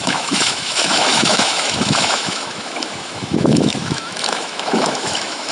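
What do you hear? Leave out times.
Small choppy waves lapping and slapping against a kayak's hull, with water splashing around a capsized kayak and wind on the microphone.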